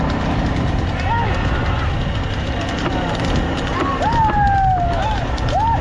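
Men shouting short calls over a steady low rumble of moving vehicles on a dirt track, with one long drawn-out call about four seconds in and several quick calls near the end.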